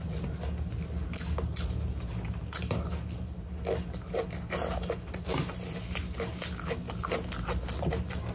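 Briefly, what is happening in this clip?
Close-miked chewing and biting of biryani rice and pork, with frequent wet mouth clicks and smacks.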